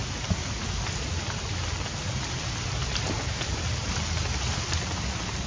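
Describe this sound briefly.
Steady rain falling on leaves.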